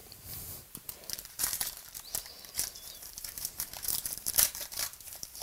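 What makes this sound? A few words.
card pack wrapper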